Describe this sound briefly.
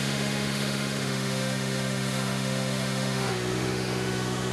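Kubota gas engine of a newly built Ventrac tractor running on its first test start on the assembly line.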